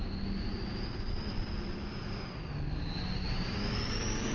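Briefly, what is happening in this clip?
LLY Duramax 6.6-litre V8 turbo-diesel pickup with a 64 mm turbo and straight pipe.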